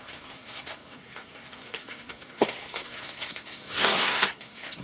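Brown paper mailing envelope being torn open by hand and crinkled, in short crackles and clicks, with a longer rip about four seconds in that is the loudest sound.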